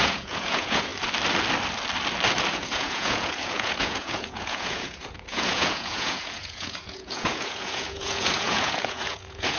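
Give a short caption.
Thin plastic shopping bag rustling and crinkling as it is handled and folded, continuous with a few short pauses.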